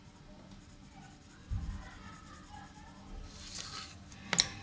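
Graphite pencil scratching lines onto paper, faint and intermittent, with a soft knock about a second in and a sharp click about four seconds in.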